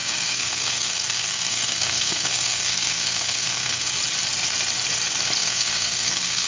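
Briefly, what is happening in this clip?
Two Angus strip steaks searing in a hot frying pan with a little olive oil: a steady, even sizzle.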